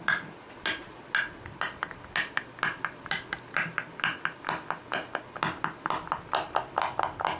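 Sharp clicks made into a wireless karaoke microphone and played through an SDRD SD-305 karaoke speaker with its echo turned up, each click followed by a short fading tail. They come in a steady train that quickens to about five a second.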